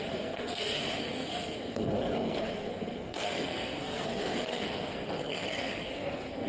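Ice hockey game in an echoing indoor rink with play at the far end. A heavy, low thud comes about two seconds in, and a sharp knock follows a little over a second later.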